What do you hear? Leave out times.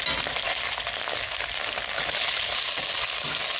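Pork rib pieces sizzling steadily in hot oil in an iron wok over medium heat as they brown, with a few light clicks as the pieces are turned.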